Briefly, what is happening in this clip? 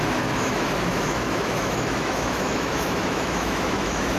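Steady rushing noise with a low rumble underneath, without any distinct knocks, tones or voices.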